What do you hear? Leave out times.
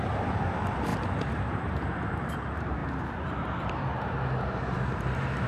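City road traffic: a steady rush of cars going by.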